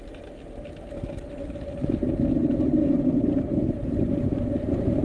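Bicycle tyres rolling down a slope on a coarse-surfaced bridge deck: a rumble that swells about one and a half seconds in as speed builds, with a steady hum underneath.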